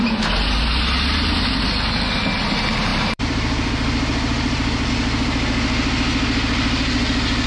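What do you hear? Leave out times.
Caterpillar D11N bulldozer's V8 diesel engine running under load as the dozer pushes a bladeful of rock and dirt uphill: a steady heavy engine drone.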